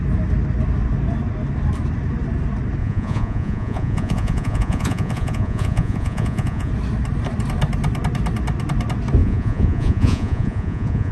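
Arcade prize-game cabinet: a rapid run of ticks from about four and a half to nine and a half seconds in as its winnings tally counts up, over a steady low rumble.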